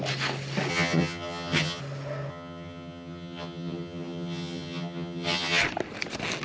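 Electric trolling motor humming steadily, stopping a little past halfway through, with a few sharp clicks and knocks.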